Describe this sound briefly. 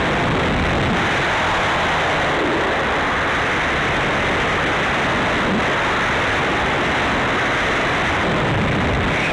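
Loud, steady rush of wind and propeller noise picked up by the onboard camera of a flying radio-controlled model airplane.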